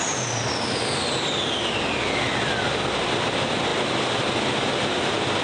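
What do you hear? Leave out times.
Holden VY Commodore's 5.7-litre LS1 V8, fitted with a mild aftermarket cam, running loud and steady on a chassis dyno.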